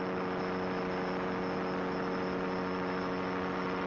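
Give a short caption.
Weight-shift microlight trike's engine and propeller droning steadily with air rushing past.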